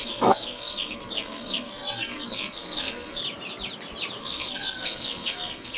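Small birds chirping nonstop: quick, high chirps that fall in pitch, several a second and overlapping, with one short lower call about half a second in.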